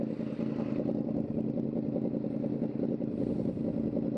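Yamaha sport bike's engine idling steadily with an even, unchanging low pulse.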